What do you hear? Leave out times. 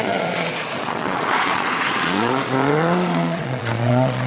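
Rally car engines revving hard on a loose, muddy stage, mostly a first-generation Mazda MX-5. The engine note climbs and drops again and again as the car accelerates, lifts and changes gear through the corners.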